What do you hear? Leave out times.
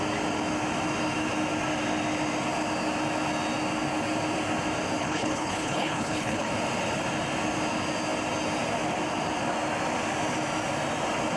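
Airbus A310 twinjet's engines running at taxi power as the airliner rolls in toward the stand.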